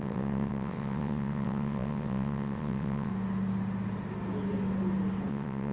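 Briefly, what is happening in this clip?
Funicular car running into its station: a steady low hum from the cable-hauled car and its machinery, level throughout with no sudden events.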